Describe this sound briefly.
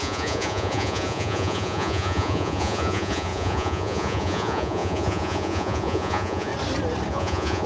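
Big Thunder Mountain Railroad mine-train roller coaster running along its track at speed: a steady loud rumble and rush of air.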